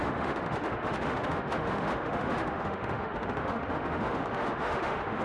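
Wind buffeting the microphone of a bass boat running at speed, over the steady rush of its Mercury 150 outboard and the hull on the water.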